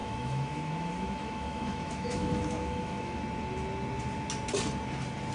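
Low rumble of a vehicle or street traffic with a faint steady hum, a rising engine note about half a second in, and a single sharp click near the end.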